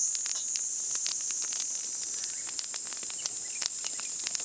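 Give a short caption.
Steady, high-pitched chorus of insects, with many small, sharp clicks and crackles scattered over it.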